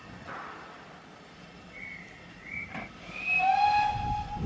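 A railway whistle sounds two short high blasts, then one held blast of about a second and a half. The held blast ends in a sharp bang of a slam-door carriage door shutting.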